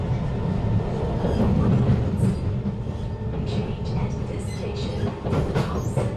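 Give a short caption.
Interior running noise of a Kawasaki Heavy Industries C151 train car (GTO-VVVF traction).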